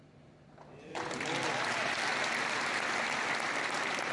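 Audience applauding, breaking out suddenly about a second in and continuing as dense, steady clapping.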